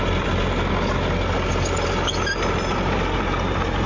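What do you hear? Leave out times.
Small crawler bulldozer's diesel engine running steadily under load as it pushes soil and rubble, with a few sharp clanks.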